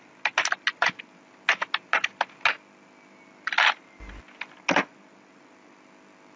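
Computer keyboard keys being typed in four short bursts of clicks, with brief pauses between them.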